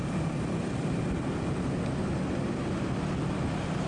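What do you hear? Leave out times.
Motorcycle engine running steadily under way, with road and wind noise over the microphone.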